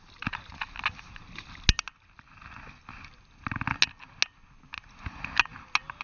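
Shallow river water splashing and sloshing in a few short bouts as a large sturgeon is held and moved by hand at the water's edge, mixed with sharp clicks and knocks from handling.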